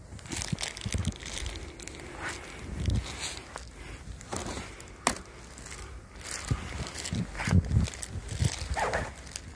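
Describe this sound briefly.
Snow being pushed and swept off a car with a snow brush: irregular crunching and scraping strokes.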